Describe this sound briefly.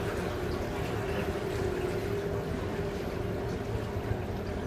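Small open aluminium boat motoring slowly along a canal: a steady motor hum over water sloshing around the hull, echoing under a low bridge.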